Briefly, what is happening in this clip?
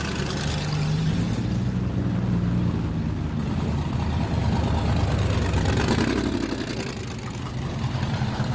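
Vintage speedway stock car engines idling and revving, their pitch rising and falling again and again as throttles are blipped.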